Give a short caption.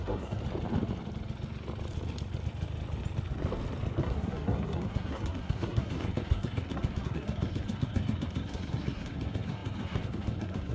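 Enduro motorcycle engine running through off-road riding.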